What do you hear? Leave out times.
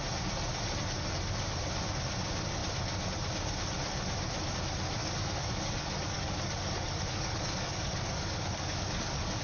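1976 Chevy Blazer's engine with a Holley 600 four-barrel carburettor idling steadily, freshly restarted after a fuel transfer tube install and not yet warmed up. A steady high whine sits over the engine sound.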